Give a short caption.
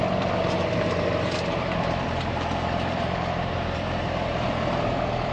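John Deere 6430 tractor's diesel engine running steadily under way with a loaded tandem tipper trailer.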